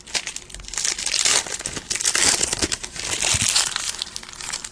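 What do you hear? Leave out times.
Foil-and-plastic wrapper of a Panini NBA Hoops basketball card pack crinkling in irregular bursts with short pauses as fingers work it and tear it open.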